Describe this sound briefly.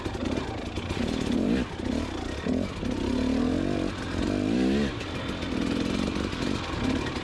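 KTM 300 XC two-stroke enduro motorcycle engine revving up and down continuously as the bike is ridden over rough trail, with the clatter of the bike over roots and rocks.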